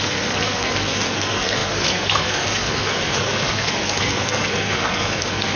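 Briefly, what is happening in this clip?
Steady rain falling on leaves and wet stone steps.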